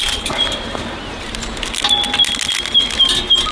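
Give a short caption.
Dry twigs and ash rustling and scraping in a portable steel fire pit as they are handled, in three short bouts. A thin, high pulsing trill carries on steadily behind.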